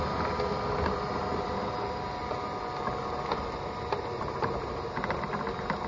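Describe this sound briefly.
LGB 22460 model rack locomotive's electric motor and gearbox running steadily with a whirring whine, heard from on board the moving train.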